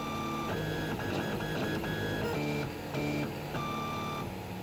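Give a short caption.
Prusa-clone 3D printer printing a small test cube: its stepper motors sing in steady tones that jump to a new pitch with each move of the print head and bed.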